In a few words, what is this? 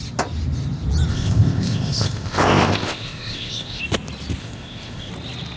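birds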